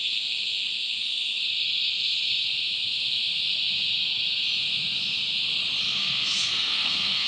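Steady, high-pitched insect chorus in the rainforest. From about four and a half seconds in, the faint sound of a distant NSWGR 620/720 class diesel railcar approaching rises underneath it.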